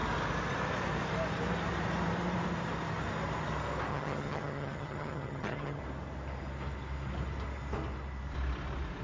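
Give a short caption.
Heavy diesel truck engine running steadily at close range.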